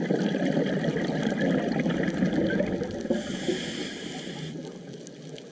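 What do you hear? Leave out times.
Scuba regulator breathing underwater, heard through the camera housing.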